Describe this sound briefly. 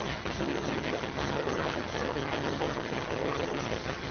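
Freight train's covered hopper cars rolling past close by: steady noise of steel wheels on the rails with a clatter over the rail joints.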